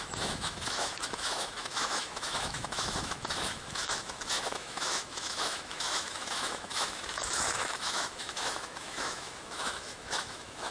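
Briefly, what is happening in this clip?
A person's footsteps walking over thin snow, a steady run of short steps.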